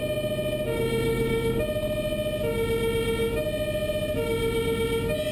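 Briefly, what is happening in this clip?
German two-tone fire engine siren (Martinshorn) alternating steadily between a low and a high note, heard from inside the cab of an LF 24 fire engine on an emergency run, with the truck's engine running underneath.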